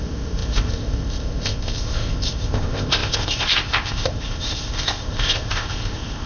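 A sheet of A4 printer paper rustling and crinkling as it is folded and creased by hand, in scattered crisp rustles, the sharpest about three and a half seconds in.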